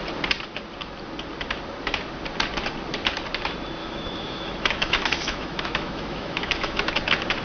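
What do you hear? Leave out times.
Typing on a computer keyboard: a long run of key clicks in uneven quick bursts with short pauses between them.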